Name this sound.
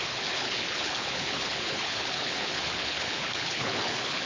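rain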